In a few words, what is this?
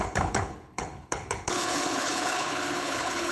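hand mixer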